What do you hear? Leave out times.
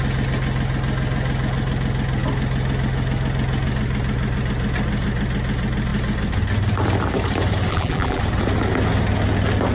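Compact farm tractor engine idling steadily.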